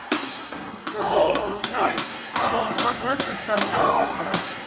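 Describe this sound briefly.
A run of sharp smacks and thuds from blows landing in a wrestling ring, several coming in quick succession.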